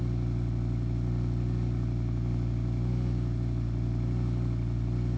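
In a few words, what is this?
car engine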